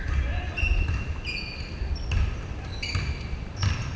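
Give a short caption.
A basketball bouncing and many quick, high-pitched sneaker squeaks on a hardwood gym court during play, with sharp knocks scattered throughout, in a large, echoing gym.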